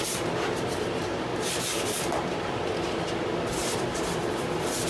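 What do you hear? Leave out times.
Short, scratchy rubbing strokes on a painting canvas as paint is worked onto it, coming in irregular bursts, some single and some in quick clusters.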